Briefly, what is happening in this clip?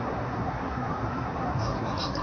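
Steady outdoor street ambience of distant traffic and engine hum, with indistinct voices in the background.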